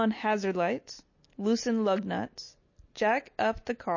Speech > Solo speech
How to Change a Tire
A fast, practical guide to changing a car tire safely. Good for driving courses, safety demos, or automotive tutorials. Script: "First, pull over safely. Turn on hazard lights. Loosen lug nuts, jack up the car, remove the flat, mount the spare, tighten nuts in a star pattern. Drive safe!"
HowTo, ChangeATire, SafetyFirst, CarTips, PublicService, AutoSkills, LifeHacks